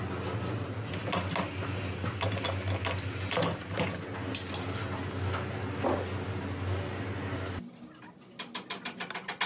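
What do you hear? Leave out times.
Steel bar clamps being worked on a glued wooden frame: sharp metal clicks and clanks from the sliding jaws and screw handles.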